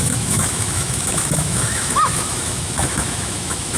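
Skateboard wheels rolling away over pavement with a low rumble, and a few sharp clacks and knocks from the board as it goes. A single bird chirp a little over two seconds in.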